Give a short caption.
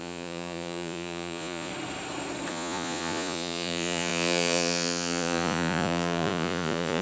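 Model Lima Class 31 diesel locomotive's electric motor whirring and the tank wagons' wheels rolling on the track, growing louder as the train approaches and passes.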